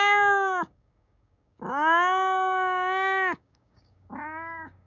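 Domestic cat meowing three times: a call about a second long, then a drawn-out one of nearly two seconds at a steady pitch, then a short, quieter one.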